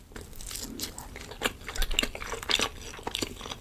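Close-miked chewing of a piece of raw salmon nigiri: soft mouth sounds with many small irregular clicks and smacks. It cuts off abruptly just before the end.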